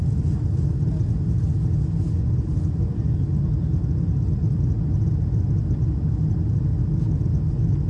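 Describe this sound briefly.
Steady low rumble of engine and airflow noise heard inside the cabin of a Boeing 747-8 Intercontinental airliner in motion, unchanging throughout.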